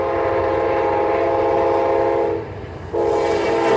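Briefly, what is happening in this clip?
Amtrak Coast Starlight's horn sounding two long blasts.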